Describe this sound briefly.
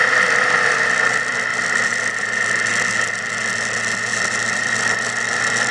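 Motorcycle engine running steadily.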